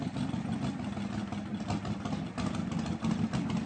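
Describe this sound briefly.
Feuling W3 motorcycle engine idling steadily with a dense, uneven pulsing beat. The engine is a three-cylinder W built from a 45-degree Harley-Davidson V-twin with a third cylinder added.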